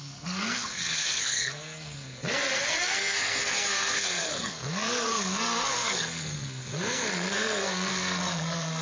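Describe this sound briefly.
Suzuki GSX-R 1000 inline-four motorcycle engine in a kart, loud and revving hard, its pitch rising and falling again and again as the kart accelerates and slows.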